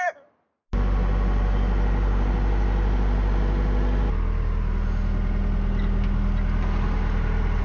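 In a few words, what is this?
rooster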